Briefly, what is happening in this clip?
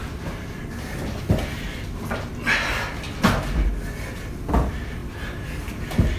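A man breathing hard through a set of push-ups.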